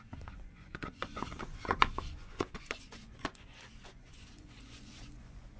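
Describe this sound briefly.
Thin aluminium rib blank and wooden form block being handled and fitted together.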